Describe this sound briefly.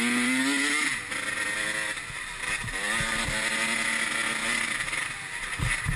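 Dirt bike engine being ridden hard, revving up through the gears with its pitch rising again and again, easing off in between.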